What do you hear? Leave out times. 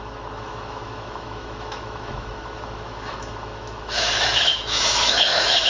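Milling machine spindle running steadily with a drill bit, at its lowest speed of 80 rpm.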